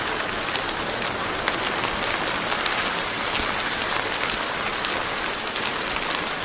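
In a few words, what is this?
rain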